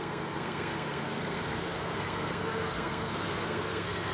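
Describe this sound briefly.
DF200 diesel-electric locomotive hauling a long container freight train round a curve: the locomotive's diesel engine drones steadily as the wagons roll past.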